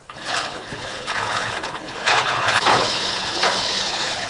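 Electric trailer winch running, its gears turning as it reels in cable to pull a side-by-side up onto a flatbed trailer; it grows louder for about a second midway through.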